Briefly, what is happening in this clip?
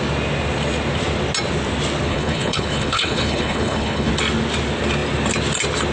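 Irregular sharp metallic clinks and taps as the steel propeller shaft and its coupling are handled and fitted on an L1-28 tractor, over a steady low hum.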